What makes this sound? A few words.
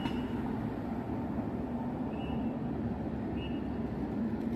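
tram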